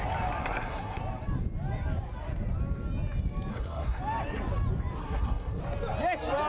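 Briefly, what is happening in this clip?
Pitchside sound of an amateur football match: indistinct shouts from players and spectators over a steady low rumble.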